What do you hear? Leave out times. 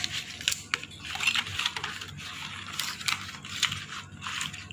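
Broad fresh leaves rustling and crinkling in the hand as they are laid over herbs in a pot of water, in irregular bursts with a couple of sharper clicks and two quieter pauses.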